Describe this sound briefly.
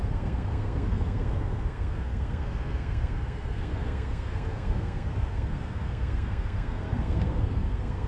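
Steady low rumble of a car driving along a country lane: engine and road noise, with wind on the microphone.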